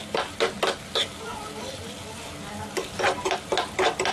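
A metal spoon scraping and clinking against a frying pan as tuna and diced potatoes are stirred, over a light sizzle. There is a quick run of strokes in the first second, a lull, then another run near the end.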